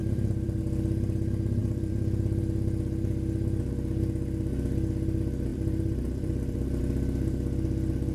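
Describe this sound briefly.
2010 Triumph Bonneville's air-cooled parallel-twin engine running steadily at idle just after starting.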